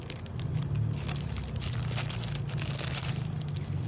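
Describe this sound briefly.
Crinkling and rustling of fast-food paper packaging being handled, with scattered crisp crackles throughout, over a low steady hum.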